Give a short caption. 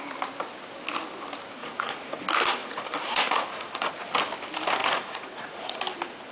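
Irregular clicks and taps of small fingers handling the stiff plastic packaging of a boxed toy truck.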